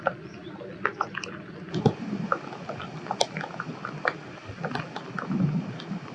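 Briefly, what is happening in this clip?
Water sounds in rainy weather: many sharp drips and taps over water sloshing and gurgling, with the background changing from clip to clip.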